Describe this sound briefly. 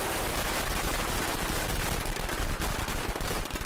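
A 50-metre traca, a long string of firecrackers, going off in a continuous rapid crackle of sharp bangs.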